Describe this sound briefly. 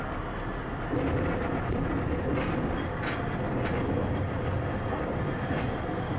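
Tram running on street track, heard from the driver's cab.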